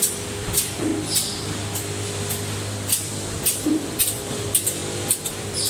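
Jumbo K1 2645 flexo printer slotter die cutter running: a steady low machine hum, with short sharp hissing clicks several times a second and a duller knock about every second and a half.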